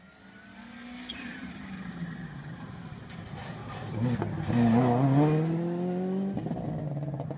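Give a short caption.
Rally car engine revving hard through the gears, its pitch climbing and dropping as it shifts.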